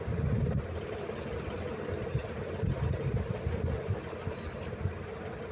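A toothbrush scrubbing a Huawei Mate 10 Lite logic board that is wet with liquid, in irregular scratchy strokes with some handling knocks, over a steady low background hum.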